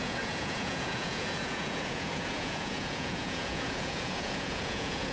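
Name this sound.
freight train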